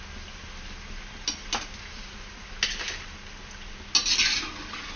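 Pakoras sizzling as they deep-fry in hot ghee in a steel kadai, with a metal slotted spoon scraping and clinking against the pan a few times as the golden-brown, fully cooked pakoras are lifted out.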